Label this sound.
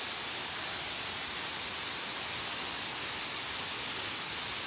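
waterfall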